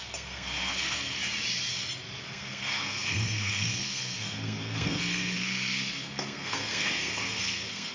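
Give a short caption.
Corded electric angle grinder cutting into a concrete floor.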